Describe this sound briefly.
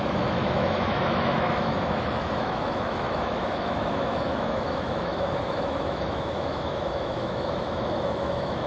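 Road traffic noise.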